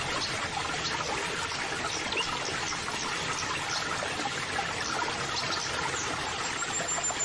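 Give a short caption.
Steady rush of a waterfall splashing into a pool, with small birds singing over it.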